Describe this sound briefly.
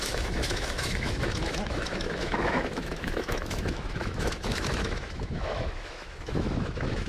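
Mountain bike descending a trail: wind buffeting the microphone over the tyres rolling on dirt and rock, with frequent clicks and rattles from the bike over bumps.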